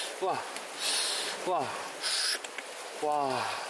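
A man's short wordless vocal sounds, three times, each sliding down in pitch, the last one longer. Between them, leaves rustle as they are plucked by hand from a low plant.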